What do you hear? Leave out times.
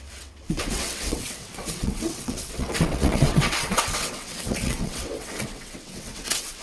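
A large cardboard shipping carton being tipped and handled.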